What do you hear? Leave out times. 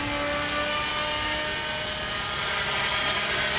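600-size radio-controlled model helicopter in flight: a steady high-pitched whine over the chopping of its rotor blades. It grows louder and fades several times as it flies past and turns.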